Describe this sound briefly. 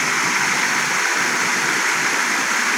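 Water splashing steadily down a small rock waterfall into a backyard pond.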